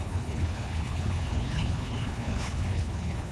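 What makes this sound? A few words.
background rumble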